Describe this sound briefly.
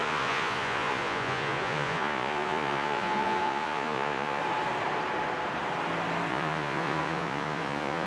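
Airbus A380's four Rolls-Royce Trent 900 turbofans at takeoff thrust as the airliner climbs out: a steady jet roar with faint whining tones slowly falling in pitch.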